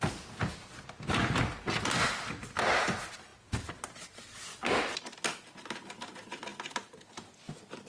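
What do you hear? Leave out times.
Hard plastic dashboard and glove box trim panels of a Honda Civic knocking, clicking and rattling as they are handled and pushed into place by hand.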